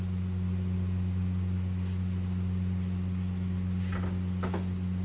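A steady low hum that does not change, with a couple of faint soft sounds about four seconds in.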